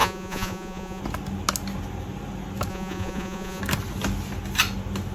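Light, irregular clicks and taps from handling a front-loading washing machine: its glass door being swung and its programme selector dial being turned, over a steady low hum.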